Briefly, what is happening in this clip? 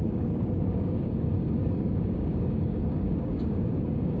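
Steady cabin noise inside an Airbus A320 airliner during its descent: engine and airflow noise heard through the fuselage as an even, deep rumble.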